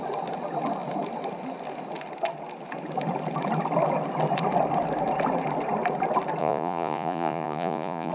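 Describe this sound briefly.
Steady muffled rush of water heard underwater through a camera housing on a reef dive.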